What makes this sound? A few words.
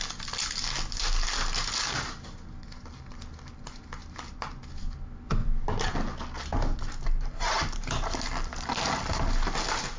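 card pack wrapper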